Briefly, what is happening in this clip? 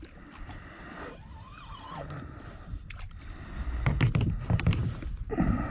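Fishing reel and rod handling from a kayak while a hooked redfish pulls on the line.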